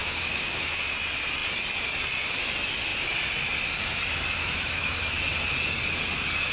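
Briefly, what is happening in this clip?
Pressure washer water jet spraying with a steady hiss.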